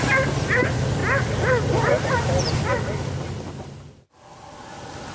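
Hunting hounds baying and yelping, about two or three short cries a second over a low steady rumble, fading out about four seconds in; a faint steady hiss follows.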